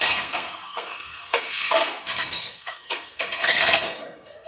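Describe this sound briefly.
Angle grinder with an abrasive cut-off disc cutting through a steel bar: a harsh, hissing grind broken by sharp scraping clicks.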